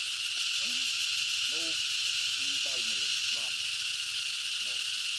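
Insects droning steadily in a high-pitched chorus, with faint short rising-and-falling calls underneath about once a second.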